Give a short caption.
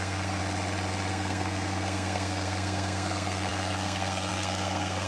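Air compressor engine running steadily during compressed-air development of a newly drilled borehole, a deep steady drone under a dense hiss of air and water blowing out of the well.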